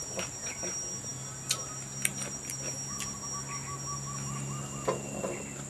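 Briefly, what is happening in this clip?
Scattered short bird calls, typical of chickens, over a steady high whine, with small clicks and taps of fingers and rice against a plate.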